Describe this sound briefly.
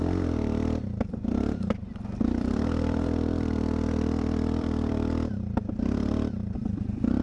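Single-cylinder engine of a Linhai 400S Dragonfly ATV running through an aftermarket fake Akrapovic silencer while the quad is ridden. The exhaust note rises and falls as the throttle is opened and shut many times, with some clatter from the machine over rough ground.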